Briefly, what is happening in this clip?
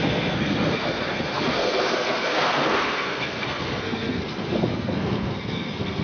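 Wind buffeting the microphone of a wearable action camera over small waves washing onto a sandy beach.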